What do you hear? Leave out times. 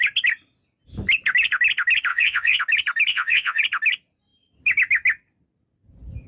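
Yellow-vented bulbul singing fast chattering phrases of rapidly repeated notes.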